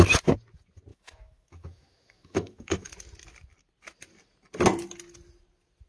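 Clicks and knocks of a hard plastic access cover being handled and lifted out of its recess in a van floor, with a short squeaky scrape a little past halfway.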